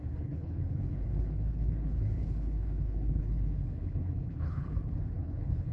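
Steady low rumble of a car in motion, heard from inside the cabin: engine and road noise, swelling slightly in the middle.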